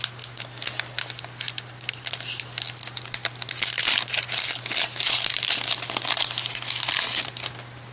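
A trading-card booster pack wrapper being torn open by hand and crinkling: a dense run of sharp crackles that stops near the end.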